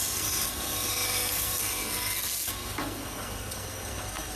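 A jointer's spinning cutter block planing the edge of a wooden board as it is pushed across, a loud hiss of cutting over the steady hum of the running machine. The cut ends about two and a half seconds in, followed shortly by a sharp knock and a few faint ticks.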